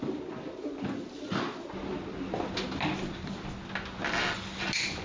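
Scattered light knocks and clatter, like objects being handled, over a steady low hum that starts about one and a half seconds in.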